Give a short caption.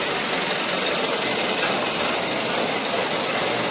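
A palletised stack of crated rice reapers being pushed across the floor of a steel shipping container: a steady rolling rumble and rattle.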